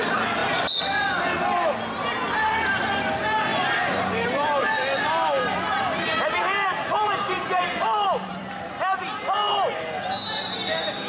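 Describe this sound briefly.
Wrestling shoes squeaking on the mat again and again as two wrestlers hand-fight and shuffle in the standing neutral position.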